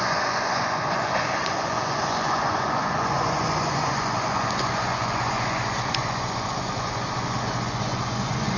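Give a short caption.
Steady motor-vehicle noise.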